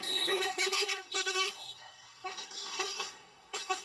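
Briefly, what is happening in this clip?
Truck air horns tooting in a rapid series of short blasts and a few longer ones, with brief gaps between them.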